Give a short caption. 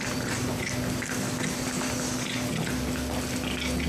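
A cat chewing pieces of fish: faint, irregular wet clicks and smacks of its mouth and teeth, over a steady low hum.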